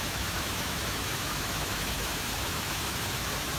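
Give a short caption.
Man-made waterfall pouring down rockwork.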